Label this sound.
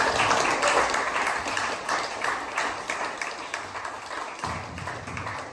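applause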